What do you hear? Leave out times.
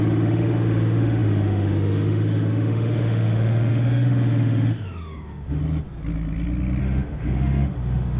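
Diesel tractor engines running hard under full load while pulling ploughs at speed, starting with a John Deere 4240's six-cylinder turbo diesel.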